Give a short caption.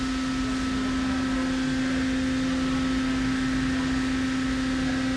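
Steady hum of an idling, powered-up CNC lathe with its spindle stopped.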